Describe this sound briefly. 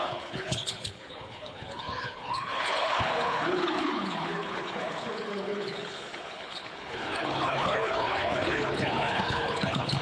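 Live basketball game sound in an echoing sports hall: the ball bouncing on the hardwood court, sneakers squeaking and indistinct voices of players and spectators.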